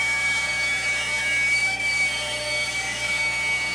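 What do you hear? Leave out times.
CNC router spindle cutting a wooden sheet: two stretches of loud cutting with a high steady whine, separated by a short quieter pause.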